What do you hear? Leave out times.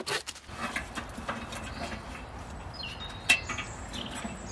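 Hand saw cutting through wood.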